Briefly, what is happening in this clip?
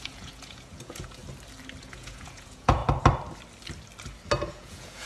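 Wooden spoon stirring chopped chicken and vegetables in a saucepan with a little liquid, with soft wet scrapes and clicks.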